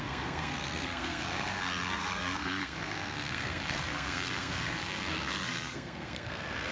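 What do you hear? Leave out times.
Several motocross bikes racing on the track, their engines revving up and down as the riders work through the corners and jumps.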